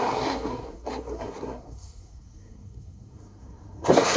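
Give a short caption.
Ceramic mugs being slid and set down on a tabletop.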